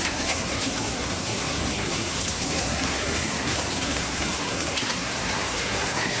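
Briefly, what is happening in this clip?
Steady rain, an even hiss that goes on unbroken.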